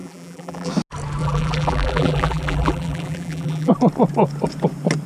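Water washing along the plastic hull of a moving pedal kayak, with a steady low hum. About four seconds in comes a quick run of about six short rising calls.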